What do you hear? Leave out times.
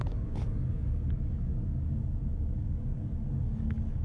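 A car driving along a road, heard from inside the cabin: a loud, steady low rumble of engine and road noise with a few faint clicks.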